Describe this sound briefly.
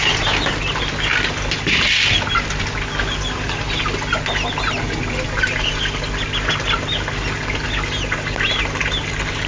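Domestic hens clucking and calling now and then.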